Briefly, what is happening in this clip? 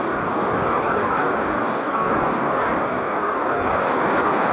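Sea waves washing against shoreline rocks.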